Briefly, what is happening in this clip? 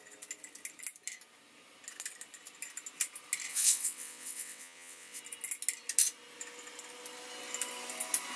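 Scissors cutting through thin aluminium drink cans, with irregular sharp snips and metallic clicks as the cans are cut and handled.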